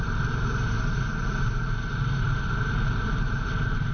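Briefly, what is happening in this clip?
Motorcycle engine running steadily while riding at road speed.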